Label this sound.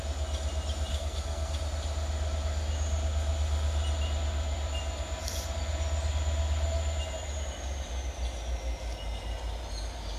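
diesel locomotive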